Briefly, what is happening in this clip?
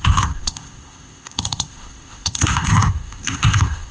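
Computer keyboard keystrokes and clicks: scattered single taps.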